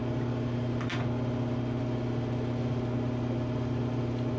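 Bathroom exhaust fan running with a loud, steady hum. A single short click about a second in.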